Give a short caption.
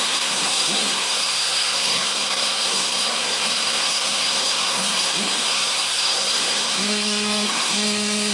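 Craftsman 2 hp router spinning a 1/16-inch tapered ball-nose bit as a CNC machine profiles lettering in a cedar fence picket: a steady high-pitched whine with hiss.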